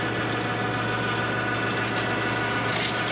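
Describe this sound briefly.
Tractor-driven flail mower running steadily as it shreds dry grass and brush, over the steady drone of the TYM 574 tractor's diesel engine.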